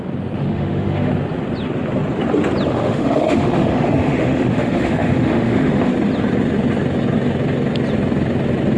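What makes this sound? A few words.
vehicle engine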